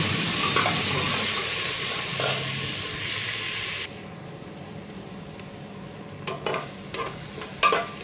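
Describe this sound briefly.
Chopped onion frying in hot oil in a pressure-cooker pan.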